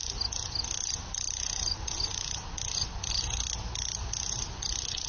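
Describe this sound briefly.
Insects chirping.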